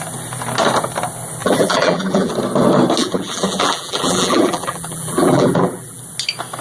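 Irregular clatter and scraping of hand work around a tractor's exhaust muffler mount, in separate bursts about a second apart.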